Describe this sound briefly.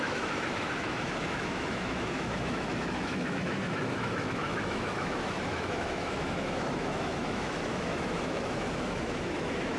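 A long freight train of tank wagons and open wagons rolling past close by: a steady loud rush of steel wheels on the rails with clickety-clack over the rail joints.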